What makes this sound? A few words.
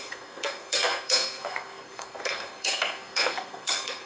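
ladle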